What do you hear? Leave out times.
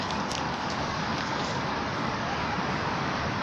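Steady background hiss with scattered faint crackles as a crab-eating macaque eats potato chips from the bag.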